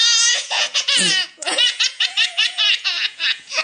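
A baby belly-laughing: a high, wavering squeal at the start, then a run of quick laugh bursts, about four or five a second.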